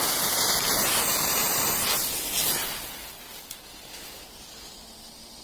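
A short click, then a lit firecracker fuse hissing for about three seconds before it fades out.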